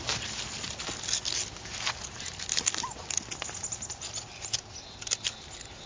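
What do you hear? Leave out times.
Dry oak leaves and twigs crackling and rustling under the paws of several Norrbottenspets puppies as they scramble and play, a busy stream of small sharp crackles with a few louder snaps.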